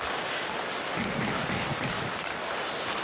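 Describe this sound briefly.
Ice hockey game in play in an arena: a steady crowd hum with several sharp clacks of sticks and puck spread through it.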